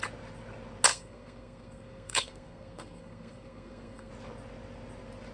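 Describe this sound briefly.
Close-up eating sounds of someone chewing fried chicken and rice.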